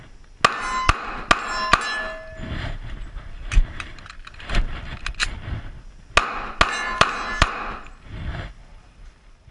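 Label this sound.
pistol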